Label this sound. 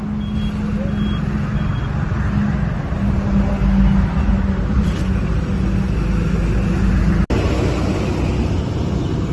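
road traffic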